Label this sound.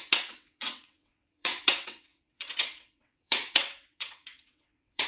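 torque wrench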